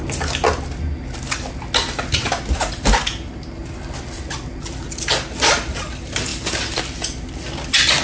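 Plastic cling film being pulled off its roll and pressed around a cut mango half, a run of crinkles and crackles with a louder rustle about seven and a half seconds in.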